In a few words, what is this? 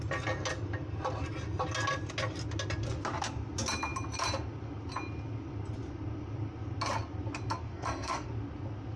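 ladle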